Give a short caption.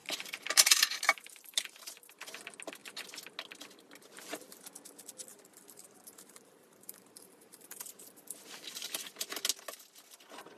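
Small metal hand tools, Allen wrenches and a bore rod, clicking and clinking lightly as they are handled and pressed back into the foam insert of a tool case. There is a scatter of soft clicks.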